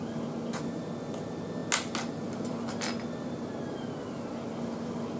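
A few sharp clicks and taps as small kit pieces are handled and pressed together on a cutting mat, clustered in the middle with the sharpest pair about one and a half seconds in. A steady low hum sits under them.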